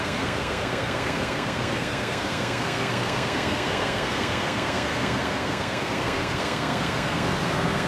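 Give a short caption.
CNC copy-shaping spindle moulder running, its high-speed milling and sanding spindles cutting and sanding a wooden workpiece.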